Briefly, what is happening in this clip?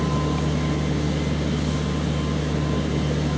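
JCB Fastrac 3190 tractor's diesel engine running steadily under load as it pulls a Vredo slot seeder through grassland at working speed.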